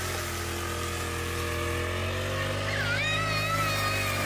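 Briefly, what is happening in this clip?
Backpack petrol brush cutter running as it cuts long grass, its engine pitch repeatedly rising and falling as the throttle is worked.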